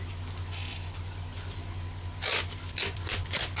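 Hands handling a small plastic aquarium filter: a quiet stretch, then from about two and a half seconds in, a run of rustles and sharp plastic clicks.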